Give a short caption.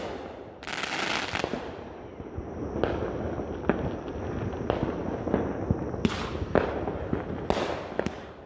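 Consumer fireworks going off: a string of sharp bangs from shells bursting overhead, mixed with longer hissing bursts.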